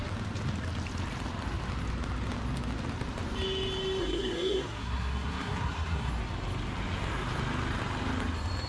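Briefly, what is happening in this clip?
Busy city street on a wet road: steady traffic and tyre noise.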